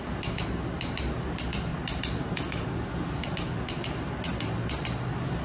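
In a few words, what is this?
paintbrush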